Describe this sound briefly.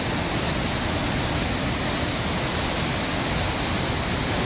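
Waterfall in spate after heavy rain: a steady, loud rush of white water pouring over rocks.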